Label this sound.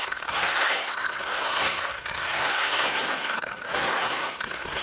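skis on snow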